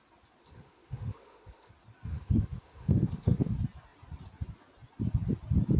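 Irregular low rumbling thuds close on the microphone, in clusters, with a few faint clicks.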